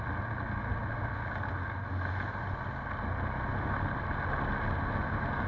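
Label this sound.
ATV engine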